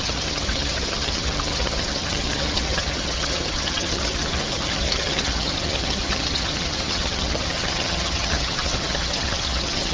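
Chicken pieces sizzling in a wok, bubbling in oil and the chicken's own released juices: a steady crackle of many small pops that stays even throughout.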